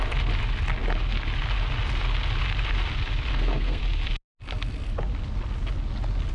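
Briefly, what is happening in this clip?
Steady wind buffeting and low rumble on a moving camera's microphone.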